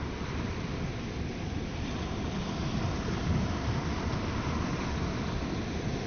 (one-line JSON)
{"title": "Grand-Couronne, France - Boat on the Seine river", "date": "2016-09-18 22:00:00", "description": "By night, the Viking Kadlin boat is passing by on the Seine river.", "latitude": "49.36", "longitude": "0.98", "altitude": "3", "timezone": "Europe/Paris"}